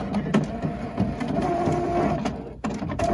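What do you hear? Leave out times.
A nine-year-old HP TouchSmart inkjet printer warming up and starting a print job. Short motor whines at a few different pitches come and go, mixed with repeated sharp clicks and knocks of its mechanism.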